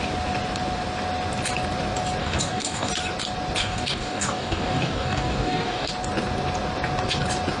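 Close-up wet chewing and lip-smacking of soft, sticky braised pork, with many short clicking mouth sounds scattered irregularly through it. A thin steady hum runs underneath.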